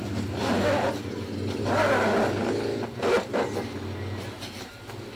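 Zipper of a hard-shell helmet case being pulled open around the shell in several uneven strokes, over a steady low hum.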